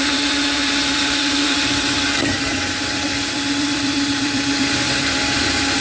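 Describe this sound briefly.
Ryobi 12-volt cordless drill running steadily as its bit bores through the plastic top trim of a chest freezer.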